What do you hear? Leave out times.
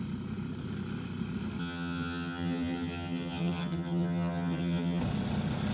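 Vintage petrol cylinder lawnmower engine running steadily as it mows, fading as the mower moves away and growing louder again as it comes back.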